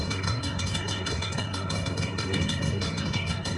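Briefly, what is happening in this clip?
Railroad grade-crossing bell ringing in a steady, regular repeating pattern.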